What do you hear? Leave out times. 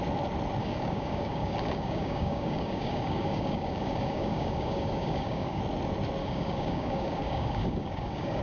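Steady, loud wind rushing over the microphone of a camera on a bicycle coasting down a descent at speed, with a steady tone running under the rush.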